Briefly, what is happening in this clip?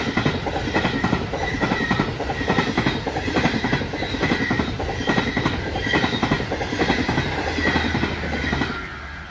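The Ghan's stainless-steel passenger carriages rolling past close by, the wheels clicking in a steady rhythm under a constant high ring.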